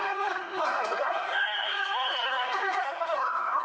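Spectators shouting encouragement at a grappling match, several voices at once, with one voice holding a long drawn-out shout near the middle.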